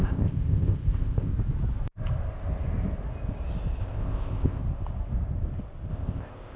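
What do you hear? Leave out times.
Wind buffeting the camera microphone with a loud, low rumble.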